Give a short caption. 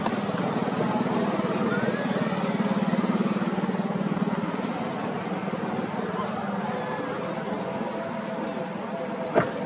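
Steady engine noise from a motor vehicle.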